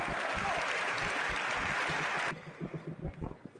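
Spectators in a sports hall applauding after a table tennis point. The applause cuts off suddenly about two seconds in, leaving a quieter hall with a few soft knocks.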